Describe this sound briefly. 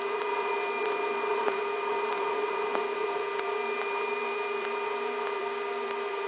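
Sikorsky S-64 Skycrane helicopter heard from inside its cockpit: a steady drone of its twin turbine engines and drive, with several steady whining tones, holding level throughout.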